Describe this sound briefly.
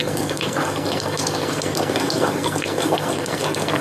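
Aquarium water trickling and dripping over a steady low hum, with small irregular ticks throughout.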